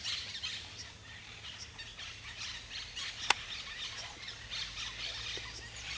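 Many small birds chirping and calling in quick, overlapping notes, with a single sharp click about three seconds in.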